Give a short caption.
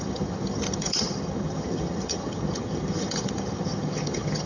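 Soft ticks and rustles of gloved hands stretching and winding rubber bands around a bunched handkerchief to tie it for dyeing.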